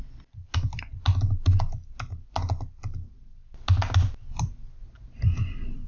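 Typing on a computer keyboard: a run of irregularly spaced keystrokes as a short terminal command is entered.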